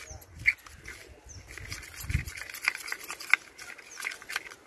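A steel spoon clicking and scraping against a small steel bowl as a thick turmeric, curd and gram-flour paste is stirred, with a short low thud a little past two seconds in.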